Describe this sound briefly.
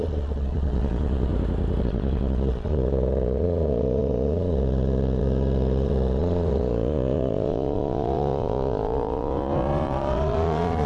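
Yamaha R1 sport bike's inline-four engine under hard acceleration, its pitch climbing smoothly.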